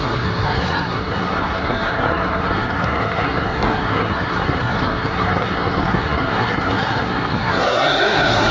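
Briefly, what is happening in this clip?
Airflow rushing over a model aircraft's onboard camera while it glides with no motor tone.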